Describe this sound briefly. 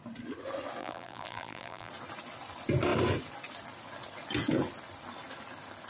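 Vegetables simmering in a pan with a steady faint sizzling bubble, broken by three short clatters.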